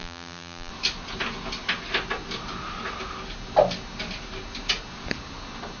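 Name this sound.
parrot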